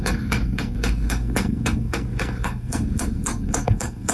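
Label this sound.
mouth smacks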